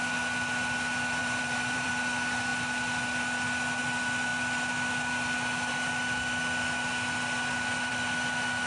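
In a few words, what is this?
vacuum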